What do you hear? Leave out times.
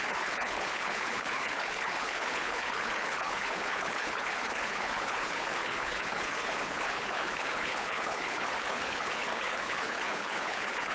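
Audience in a concert hall applauding steadily.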